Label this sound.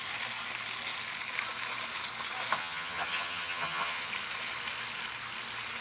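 frying chicken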